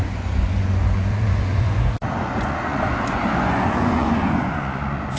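Ferrari California's V8 running with a steady low drone as the car drives off, cut off sharply about one and a half seconds in. Then a Porsche Panamera passes close by with a swell of tyre and engine noise that fades as it drives away.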